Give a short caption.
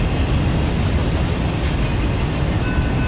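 Freight cars of a long freight train rolling past, a steady rumble with the clickety-clack of wheels over rail joints.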